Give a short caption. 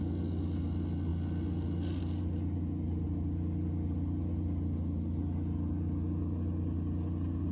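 Engines running steadily at idle, a low even drone.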